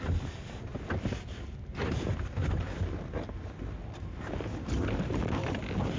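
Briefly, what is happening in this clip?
Handling noise inside a car: scattered soft knocks and rustles at uneven intervals over a low rumble.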